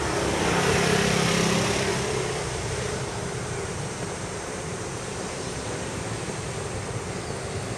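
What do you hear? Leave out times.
A vehicle passing by.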